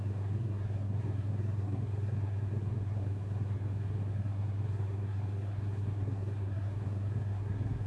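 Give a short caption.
A steady low hum with fainter constant tones above it, unchanging throughout.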